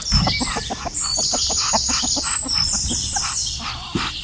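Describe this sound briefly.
Free-range chickens clucking in short, irregular notes, with high-pitched bird chirping throughout.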